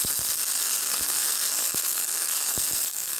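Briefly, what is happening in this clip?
MIG welding arc from a VEVOR MIG-200D3 welder on steel plate.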